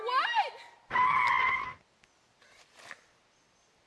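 A wavering, sliding cry, then about a second in a loud tire-screech skid lasting just under a second, as the toy car is made to skid at the pedestrian.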